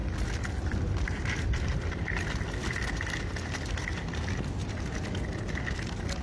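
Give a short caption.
Small plastic wheels of a child's stroller rolling over rough concrete and asphalt: a continuous gritty crackling and rattling, with scattered sharper clicks.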